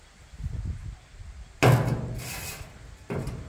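Two thumps, the first about halfway in and the louder of the two, the second about a second and a half later, over a low rumble.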